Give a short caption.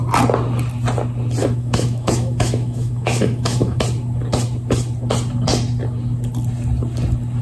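Cornstarch brick being bitten and chewed close to the microphone.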